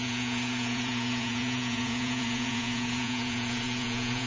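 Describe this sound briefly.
Brushless motor running off a Hobbywing Skywalker 40A ESC fed through a brushed-to-brushless converter, with a steady pitched motor tone.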